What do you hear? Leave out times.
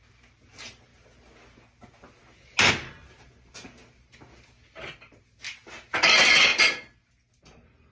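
Metal clanks and rattles from a Ridgid compound leverage wrench and a metal pipe being handled on the wrench's tripod stand: a series of separate knocks and short clattering runs.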